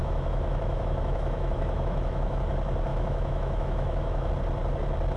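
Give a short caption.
City bus engine running, a loud, steady low drone heard from inside the passenger cabin.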